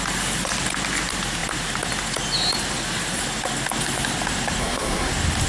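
A pony's hooves clip-clopping at a walk on the arena, a sharp click about three times a second. A low rumble builds near the end.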